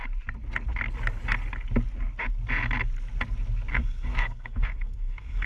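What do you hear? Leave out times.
Musto Skiff sailing dinghy under way, heard through the boat-mounted camera's microphone: a heavy, steady wind rumble with dense splashing and knocking from water against the hull.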